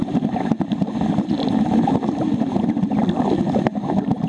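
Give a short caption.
Underwater wet arc welding: the electrode arc crackles and bubbles steadily as a weld is run on a steel plate.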